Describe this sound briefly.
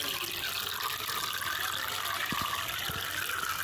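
Aquarium internal filter returning water to the tank, a steady splashing and trickling at the water surface.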